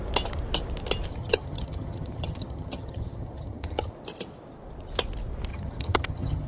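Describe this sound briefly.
Wood campfire crackling, with sharp pops scattered irregularly over a steady low rush of the burning fire.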